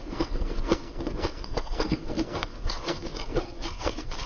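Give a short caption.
Shaved ice crunching as it is bitten and chewed, with a metal spoon scooping through the ice in a glass bowl: many quick, crisp crunches in a steady run.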